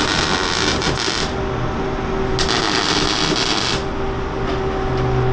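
Welding arc crackling and hissing in two bursts of about a second and a half each, a short pause between them, with a steady hum underneath.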